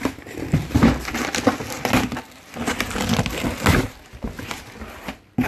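Cardboard box flaps being pulled open and plastic wrapping crinkling, with a few sharp knocks of cardboard among the rustling.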